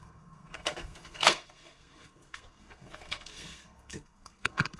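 Hard plastic clicks and knocks from a plastic cistern flush valve being handled and brought to the open cistern for refitting. One sharper knock comes about one and a half seconds in, and a quick run of clicks near the end.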